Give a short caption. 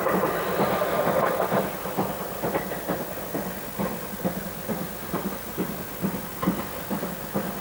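GWR Castle class four-cylinder 4-6-0 steam locomotive working tender-first, its exhaust beating in a rapid, even rhythm.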